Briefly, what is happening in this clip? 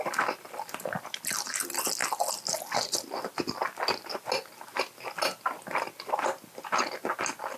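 Close-miked chewing of soft rice, chicken and egg: many irregular wet mouth clicks.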